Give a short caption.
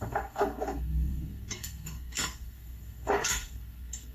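Scattered small metallic clicks and taps of a valve spring compressor and valve keepers being worked on a Chevy 454 big-block cylinder head.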